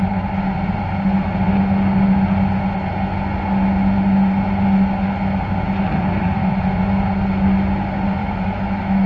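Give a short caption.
Steady drone of a ship's engines and machinery heard from the deck.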